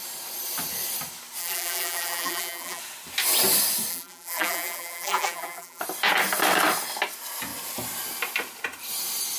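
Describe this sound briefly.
Gloved hands working at the base of a porcelain toilet around its floor bolts.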